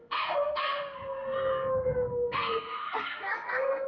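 Husky puppy howling, one of its first howls: one long howl slowly falling in pitch, then shorter, broken howls.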